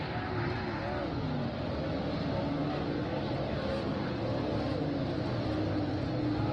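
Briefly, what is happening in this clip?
Several dirt late model race cars running at racing speed, their V8 engines loud and overlapping, the pitch wavering up and down as cars throttle and lift around the track.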